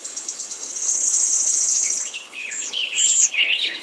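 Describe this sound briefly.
Small birds chirping and twittering in bouts of quick rising and falling notes, with a high buzzing trill now and then and quieter gaps in between.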